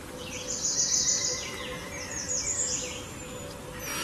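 A small songbird singing a quick run of short, high, down-slurred notes for about two seconds, then stopping.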